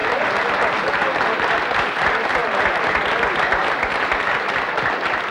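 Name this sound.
applause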